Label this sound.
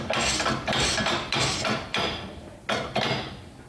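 hydraulic press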